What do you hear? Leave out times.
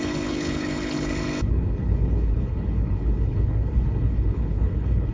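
Low, steady rumbling background noise.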